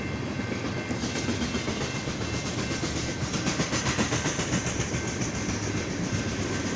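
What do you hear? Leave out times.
BNSF coal train's hopper cars rolling past at steady speed: a continuous rumble of steel wheels on rail with rhythmic clickety-clack over the rail joints. Thin, steady high-pitched tones run over it.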